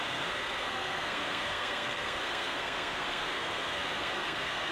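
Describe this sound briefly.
Jet engine running at high power: a loud, steady rush with faint whine tones drifting slowly in pitch.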